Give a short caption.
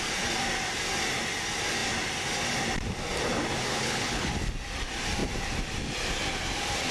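Freight train of grain hopper wagons passing close by at speed: a steady, loud rumble with wheels clattering over the rail joints.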